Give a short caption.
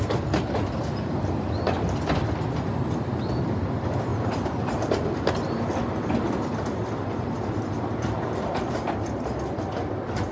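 A 10¼-inch gauge miniature railway train's coaches rolling away along the track, the wheels clicking over rail joints above a rumble that fades steadily as the train draws off.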